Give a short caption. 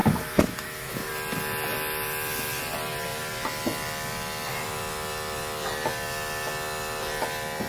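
Electric grooming clippers running with a steady buzzing hum as they shave through a cat's matted coat.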